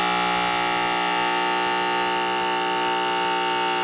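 Water jet gun switched on, its small electric pump giving a steady buzzing hum as it shoots a fine stream of water at 55 psi onto a quartz crystal. The hum starts abruptly and holds an even pitch.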